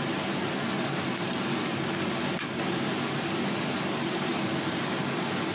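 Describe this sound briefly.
Steady rushing of a gas flame burning.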